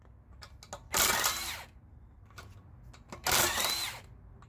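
Ingersoll Rand 20-volt brushless cordless impact wrench run in two short bursts, each under a second, about a second in and again about three and a half seconds in, hammering on the wheel's lug bolts to loosen them. A thin motor whine glides through each burst.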